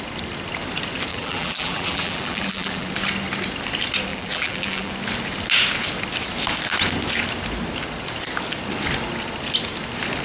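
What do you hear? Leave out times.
Store-bought slime with old makeup mixed in, squished and kneaded by hand, giving irregular small clicks and crackles.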